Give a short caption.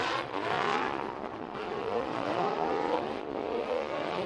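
Two drift cars in a tandem run, their race engines revving up and down hard at high rpm over tire squeal.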